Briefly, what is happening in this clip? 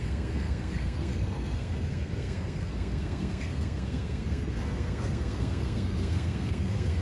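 Freight train rolling past: a steady low rumble of cars on the rails.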